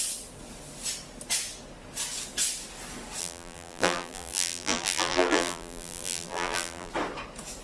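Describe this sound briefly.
Masking tape being pulled off the roll in short rips and pressed along a bus's body panels to lay out stripes for a repaint, heard as a string of brief tearing strokes at irregular intervals.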